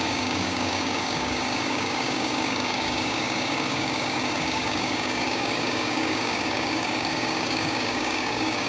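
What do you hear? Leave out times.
Electric food processor motor running steadily at high speed, its blade churning a thick mixture of minced mutton, egg and ground chickpeas into a paste.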